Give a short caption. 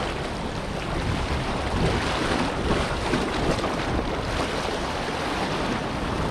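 Small waves washing and splashing over a rock ledge, with wind buffeting the microphone in a steady low rumble.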